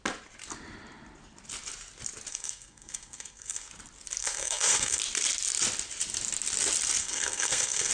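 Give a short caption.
Thin clear plastic wrapping film being peeled and torn off a cardboard earphone box, crinkling. After a few light handling clicks, the crinkling runs in two long stretches with a short pause between.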